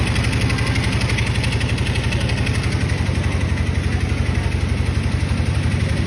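Electrolux W4250S washer-extractor spinning its drum at high speed in the final extract: a loud, steady low drone with a fast regular pulsing.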